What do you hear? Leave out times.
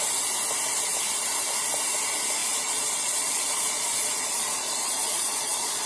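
Vacuum cleaner running steadily, a hissing rush of air at its hose nozzle as it sucks dust off a desktop computer's case fan.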